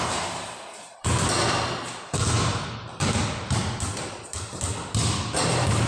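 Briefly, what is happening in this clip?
Basketballs bouncing on a hard gym floor as players dribble and shoot: irregular sharp thuds, often overlapping, each trailing off in an echo from the bare block walls.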